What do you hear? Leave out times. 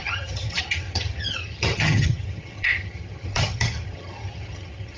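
Eggs being cracked one after another into a plastic mixing bowl: a series of sharp taps and knocks as the shells are broken.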